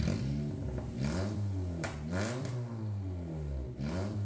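Honda Brio's 1.2-litre four-cylinder engine revved in about four short throttle blips, pitch rising and falling with each, through a freshly fitted full-system aftermarket exhaust with an HKS 'pelangi' rainbow-titanium muffler on trial.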